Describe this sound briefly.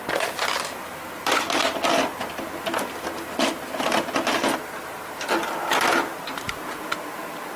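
A VHS cassette being handled and pushed into a Samsung VR5656 VCR.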